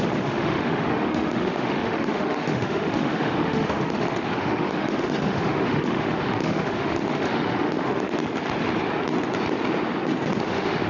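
Fireworks barrage: many aerial shells launched and bursting in rapid succession, a continuous dense din of booms with sharp cracks throughout.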